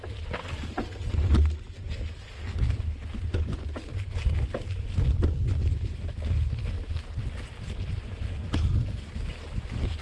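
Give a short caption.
Wind buffeting the microphone of a camera riding on a moving mountain bike, a steady low rumble, with frequent knocks and rattles as the fat-tyre bike rolls over the leaf-covered dirt trail.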